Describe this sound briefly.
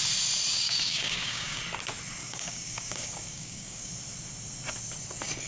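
Breath blown through a hollow pen barrel into a large Ziploc bag.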